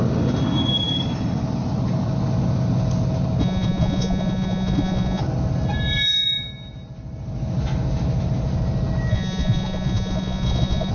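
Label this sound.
freight train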